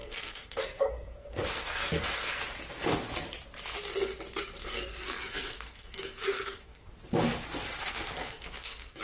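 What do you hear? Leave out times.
Wrapped Raffaello candies handled and dropped into glass jars. Their wrappers and packaging crinkle, with a few sharp knocks and clinks as candies land against the glass.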